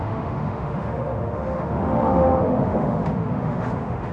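Outdoor traffic noise: a passing vehicle swells and fades around the middle. A couple of light clicks come near the end.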